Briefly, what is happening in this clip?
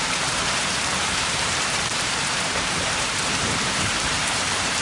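Steady rain falling through a thunderstorm, with scattered sharp ticks of drops striking close by.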